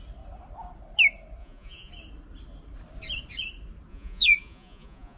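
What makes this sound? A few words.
birds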